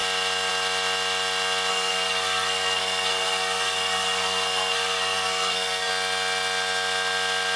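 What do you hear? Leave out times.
A Ryobi cordless drill/driver runs in a few short bursts, driving hinge screws into plywood.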